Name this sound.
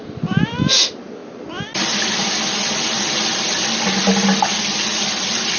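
cat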